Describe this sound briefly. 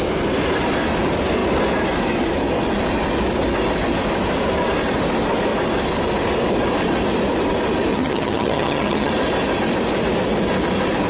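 Freight train cars rolling steadily past, their wheels clicking over the rail joints in a continuous loud rumble.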